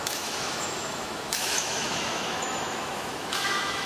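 Badminton rackets striking a shuttlecock during a rally, a few sharp hits about a second apart, with a couple of short high squeaks of sneakers on the wooden court floor, over a steady hum of hall chatter.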